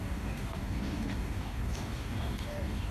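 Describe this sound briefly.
A faint siren wailing.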